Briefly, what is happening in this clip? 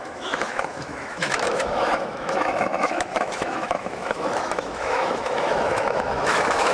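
Skateboard wheels rolling on a concrete skatepark surface, a steady grinding roll.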